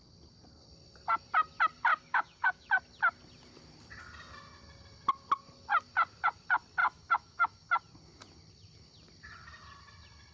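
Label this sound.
turkey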